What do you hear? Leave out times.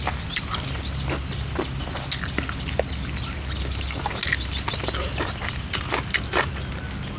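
Close-up eating sounds: sharp, irregular crunches and crackles as crispy-skinned roasted field rat is torn apart by hand and chewed. Birds chirp in the background.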